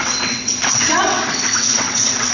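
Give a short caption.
A dog agility handler calling short commands to her dog as it runs the jumps, about four brief calls that rise and fall in pitch. A steady low hum runs underneath.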